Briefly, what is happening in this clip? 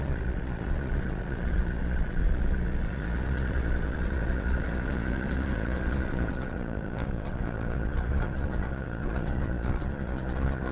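Land Rover Defender 90 TD5's five-cylinder turbo diesel running steadily as it drives along a rough dirt track, with a steady high-pitched whine and frequent short rattles and knocks.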